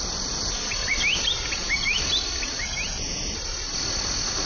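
Night insect chorus, a steady high cricket trill, with a run of short rising chirps between about one and three seconds in.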